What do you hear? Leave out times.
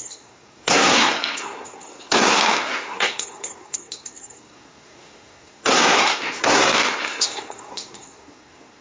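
Rock Island Armory 1911 pistol in .45 ACP firing 200-grain semi-wadcutter target loads in slow fire.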